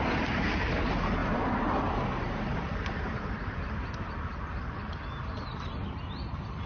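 Outdoor background noise: a steady low rumble, with a louder rustling hiss over the first two seconds and a few faint high chirps.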